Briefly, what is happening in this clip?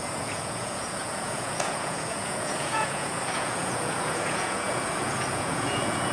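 Steady high-pitched insect chirring, like crickets, over outdoor background noise, with a few faint clicks.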